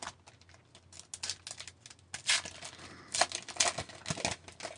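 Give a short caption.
Wrapper of a pack of hockey trading cards torn open and crinkled, with the cards handled.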